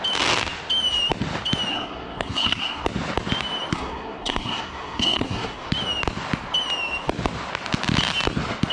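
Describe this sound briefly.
Consumer aerial fireworks, a multi-shot cake firing from one spot.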